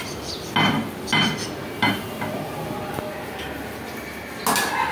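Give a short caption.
A serving spoon clinking against steel plates and ceramic bowls as food is dished out at a meal: a dozen or so separate sharp clinks, unevenly spaced.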